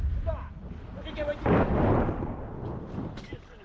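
An artillery shell exploding about two seconds in: a sudden blast followed by a rumble that dies away over a second or so.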